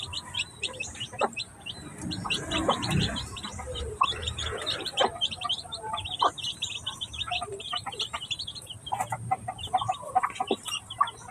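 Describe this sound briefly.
Young chicks peeping busily and continuously while they feed, with a few lower calls from the mother hen. Occasional sharp taps come from beaks striking the feed bowl as the birds peck.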